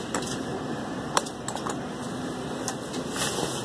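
Claw machine working a grab: scattered sharp mechanical clicks from the claw and gantry, with a faint motor hum for a moment past the middle, over a steady background noise.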